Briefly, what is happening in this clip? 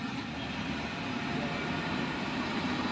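Street traffic.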